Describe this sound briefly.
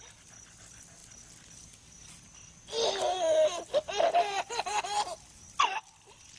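A toddler laughing and a collie-type dog barking, in short excited bursts.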